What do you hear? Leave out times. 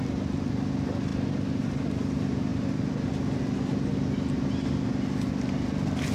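Steady low hum of an idling engine, unchanging throughout.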